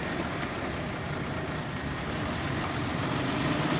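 Off-road 4x4 vehicle's engine running steadily, growing louder over the last second or so as it comes closer.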